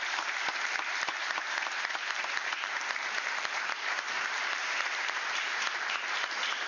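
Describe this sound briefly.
Audience applauding, a dense, steady clatter of many hands clapping at once.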